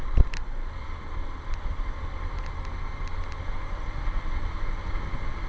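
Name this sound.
motorcycle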